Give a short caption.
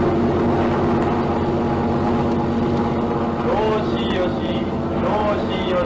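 Propeller fighter plane's piston engine droning loudly and steadily in flight during aerobatic test manoeuvres.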